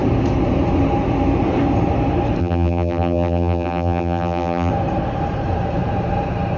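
Subway train running, heard from inside the car: a steady low rumble with a steady tone above it.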